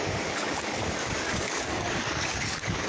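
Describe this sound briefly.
Shallow, rocky river rushing steadily over and between stones, with wind buffeting the microphone at times.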